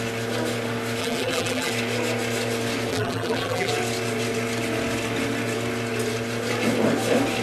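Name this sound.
espresso machine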